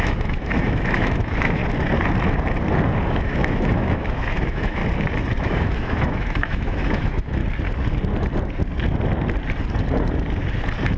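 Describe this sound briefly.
Wind buffeting the microphone of a chest-mounted GoPro HD Hero3 on a moving bicycle: a loud, steady low rumble with a few faint clicks.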